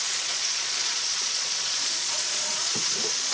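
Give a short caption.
Chopped pork belly, kimchi and rice sizzling steadily on a hot tabletop grill plate as they are stir-fried into fried rice, with now and then a tap or scrape of the utensils on the plate.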